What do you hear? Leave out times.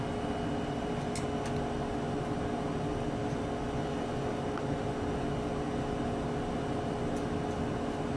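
Steady mechanical hum with several steady tones, like equipment cooling fans, with a few faint clicks from a small screwdriver working the probe's mounting screws.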